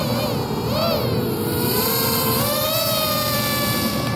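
DJI FPV drone's motors and propellers whining in freestyle flight, the pitch swinging up and down with the throttle. It swells briefly about a second in and climbs to its loudest around three seconds in.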